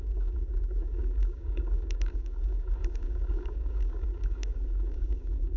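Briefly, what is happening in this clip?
Steady low rumble of wind and ride vibration picked up by a handlebar-mounted camera as a bicycle rolls along a gravel path, with scattered light ticks and crunches from the tyres over stones.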